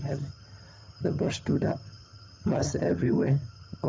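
A man speaking Manipuri in three short phrases with pauses between them, over a steady, high-pitched background tone.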